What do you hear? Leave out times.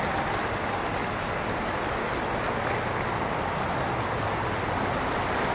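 Ishikari River water rushing where a tributary joins the main stream, a steady, even wash of flowing water.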